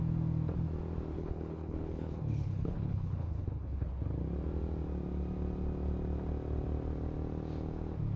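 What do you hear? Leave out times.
Suzuki GSX-R150's single-cylinder engine running at cruising speed, its pitch rising and falling several times with the throttle.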